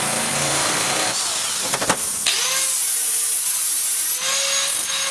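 An electric sheet-metal cutter runs through thin steel sheet with a rough, grating noise for about a second and a half. About one and a half seconds in, an angle grinder starts and then runs with a steady whine.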